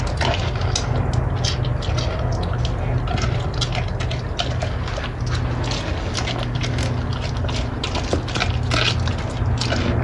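Doberman chewing and gnawing a raw pork bone with meat on it: irregular crunches and clicks of teeth on bone throughout, over a steady low hum.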